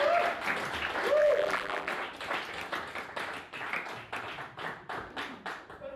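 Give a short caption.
A small audience applauding.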